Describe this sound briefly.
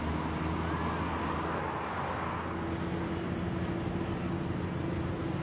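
Road traffic passing close by: cars and pickup trucks going past one after another over a steady traffic hiss.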